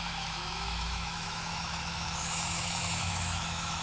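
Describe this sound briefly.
Small DC motor driving a miniature PVC model of a Kubota diesel engine, running with a steady, even hum.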